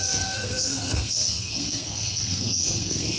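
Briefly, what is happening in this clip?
Outdoor riverbank ambience of high-pitched wildlife chirping.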